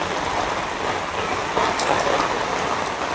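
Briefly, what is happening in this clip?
Heavy tropical rain pouring onto wet pavement and trees as a dense, steady hiss.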